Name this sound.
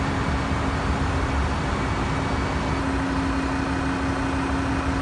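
engine room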